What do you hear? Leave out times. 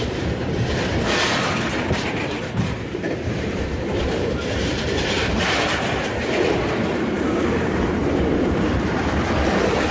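Freight train cars rolling past at close range: a steady, loud rumble of steel wheels on rail, with recurring clatter as the wheels pass over rail joints.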